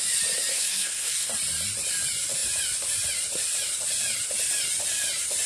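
Lego EV3 Theo Jansen-style eight-legged walker running: the steady whir and clatter of its motors, plastic gears and leg linkages, with its feet tapping the wooden floor in a rhythm that kind of sounds like a horse when it gallops.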